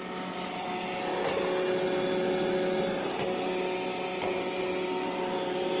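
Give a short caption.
iRobot Roomba i3 robot vacuum running, a steady whine from its vacuum motor and brushes, with a couple of light knocks.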